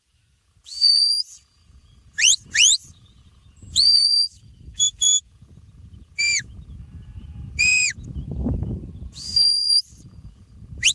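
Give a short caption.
A shepherd whistling commands to a working sheepdog: short, sharp whistle blasts, most rising steeply and some held on one note, in pairs and small groups.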